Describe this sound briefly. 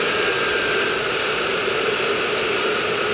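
Twin small model jet turbines of an RC A-10 running at idle with a steady high-pitched whine and rushing hiss.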